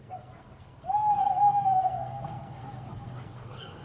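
A single long hooting call that starts about a second in, is held for about two seconds and falls slightly, preceded by a short hoot. A low steady hum runs underneath.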